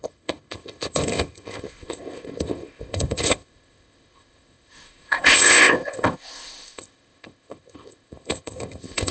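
Small metal clicks and rattles as a key is worked out of a clamped Ultion WXM euro cylinder. A short, loud metallic clatter comes about halfway through, and light clicks near the end as a Lishi 2-in-1 dimple pick goes into the keyway.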